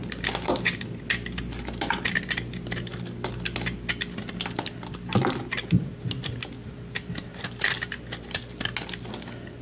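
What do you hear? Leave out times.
Utility knife blade cutting and shaving dry, crumbly recycled soap: irregular crisp crunches and crackles as the soap breaks and crumbles under the blade. A faint steady low hum runs underneath.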